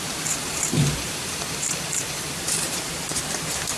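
Scissors cutting through paper-backed silver tape: faint, short snips and clicks scattered through, with a soft low thump about a second in.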